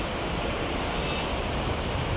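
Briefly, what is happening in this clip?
Loud, steady rush of fast-flowing floodwater.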